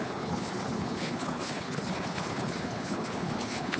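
A German Shepherd's claws faintly clicking and scuffing on concrete as it walks, over a steady outdoor background hiss.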